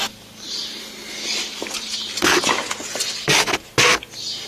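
Handling noise from a phone camera being moved about: three short rustling knocks over a faint steady low hum.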